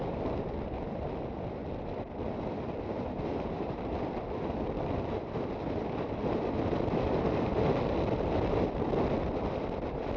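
Wind rushing over the microphone of an Aprilia Sportcity Cube 250 scooter under way, with the riding noise of the scooter blended into it. The rush grows louder from about six and a half seconds in, then eases near the end.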